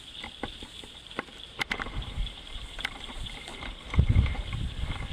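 Footsteps swishing through tall grass, with scattered sharp clicks and low rumbling thumps on the microphone as it is carried along, the heaviest about four seconds in.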